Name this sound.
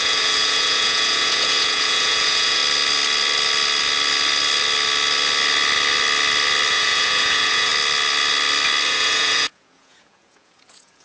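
spray gun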